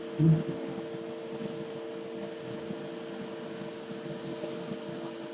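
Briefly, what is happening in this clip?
Steady hum of room machinery, several fixed tones held level throughout.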